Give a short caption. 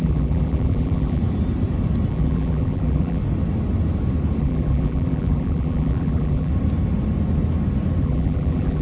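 Steady roar of jet engines and rushing airflow inside the cabin of an easyJet Airbus A320-family airliner on approach to landing, with a faint steady whine above it.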